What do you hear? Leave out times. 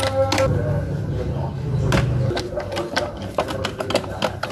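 Scattered light clicks and knocks.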